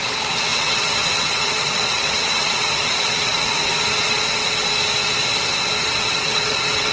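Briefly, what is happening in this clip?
Lockheed Martin F-22 Raptor's twin Pratt & Whitney F119 turbofans idling.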